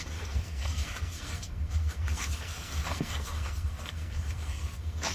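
Soft rustling and crinkling of plastic packaging being handled, with a few sharper crinkles near the end, over a faint steady low hum.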